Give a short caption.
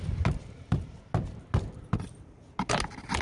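Sharp taps on a hard surface. A few scattered strikes come first.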